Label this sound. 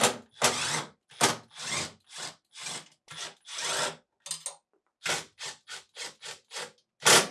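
power driver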